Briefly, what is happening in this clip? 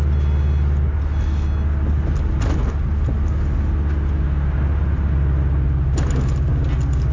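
Turbocharged EJ25 flat-four engine of a roughly 500 hp Subaru WRX heard from inside the cabin.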